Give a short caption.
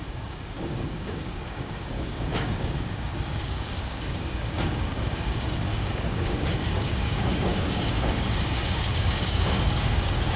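Freight train of open-top wagons rolling past, wheels clicking over rail joints.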